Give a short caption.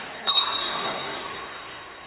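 Small waves washing up on a sandy beach, the surf rising and falling.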